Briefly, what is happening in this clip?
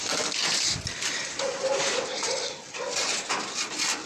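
Climbing on a snow-covered metal stair: scraping and crunching of snow under hands and feet, with a couple of dull thuds.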